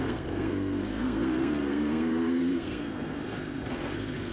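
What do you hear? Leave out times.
Motocross bike engine being ridden hard, its pitch climbing and dropping over and over as the throttle is opened and shut, with several loud pulls through the stretch.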